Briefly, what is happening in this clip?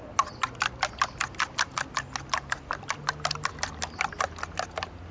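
Fork beating eggs in a plastic bowl.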